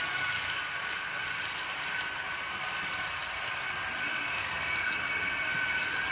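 H0-scale Märklin model train running past on the layout: a steady whine from the motor and a hiss of the wheels on the track, with a few light clicks, growing slightly louder toward the end.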